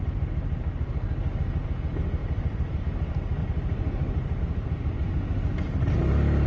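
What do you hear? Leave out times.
Honda MSX 125's single-cylinder four-stroke engine idling steadily.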